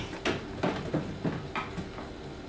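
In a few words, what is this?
footsteps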